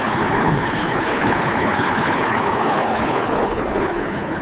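A car driving past close by on the road, its tyre and engine noise swelling and easing off around the middle, over steady street traffic noise.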